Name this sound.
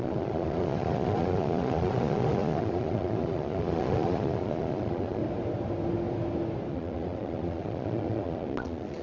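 ambient drone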